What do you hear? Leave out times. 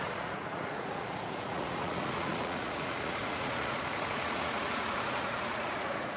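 Vintage tractors driving past one after another, their engines running steadily, the sound swelling and fading as each one nears and goes by.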